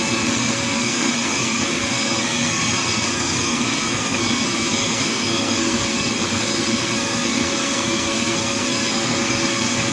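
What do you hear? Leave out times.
Steady mechanical hum and hiss with a couple of constant whining tones, unchanging throughout.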